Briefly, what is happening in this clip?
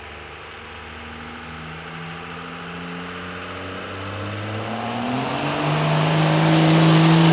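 A pulling vehicle's engine winding up as it hooks to the sled and starts a pull.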